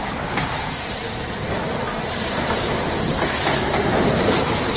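Heavy, steady rushing noise of wind and breaking water around a racing sailboat driving through rough seas, deep and rumbling, with a few faint knocks.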